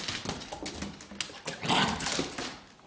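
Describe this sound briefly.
A Siberian husky yowling and grumbling in its 'talking' voice.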